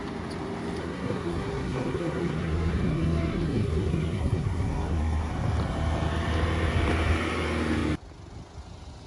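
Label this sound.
4WD engine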